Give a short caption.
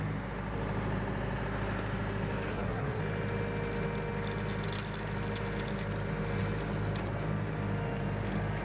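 Compact diesel tractor engine running steadily under load while dragging a land plane, with gravel crunching and scraping under the tyres and the plane's blades.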